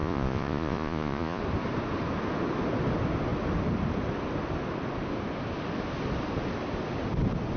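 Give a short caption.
Small surf washing onto a sandy beach, mixed with wind buffeting the microphone: a steady rushing noise.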